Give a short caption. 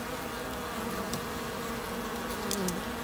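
Honeybees buzzing steadily around an open hive, a low even hum.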